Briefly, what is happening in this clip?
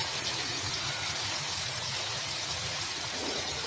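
Steady soft hiss of vegetables simmering in a pan on a gas stove.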